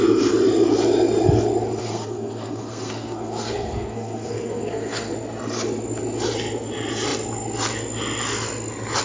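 Summer insects singing, a steady high even trill that swells slightly near the end, with faint footsteps on grass.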